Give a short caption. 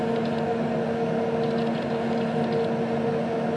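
Steady hum inside an intercity train carriage rolling slowly: an even drone with a low tone and its octave held throughout.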